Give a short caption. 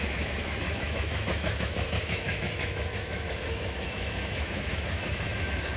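Freight train cars rolling past at speed: a steady rumble with the clatter of steel wheels over the rails.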